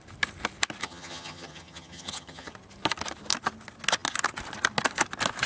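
Stiff plastic wiper-blade packaging crackling and clicking as it is handled and pried open by hand, in a run of irregular clicks that get busier about halfway through.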